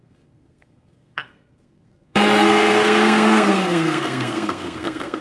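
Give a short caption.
Indian mixer grinder (mixie) with a steel jar, run in one short pulse on sesame seeds, green chillies, garlic and tamarind.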